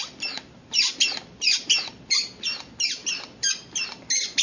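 Hand-held brake bleeder vacuum pump being squeezed repeatedly, squeaking on each squeeze and release: about seven quick pumps in pairs of strokes, drawing a vacuum that pulls the pressure down.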